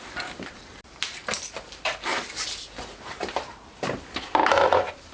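Handling clatter on a workbench: a series of short knocks as parts are moved and an electric takoyaki hot plate is set down, with the loudest knock and rattle about four and a half seconds in.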